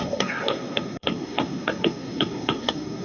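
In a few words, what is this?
stylus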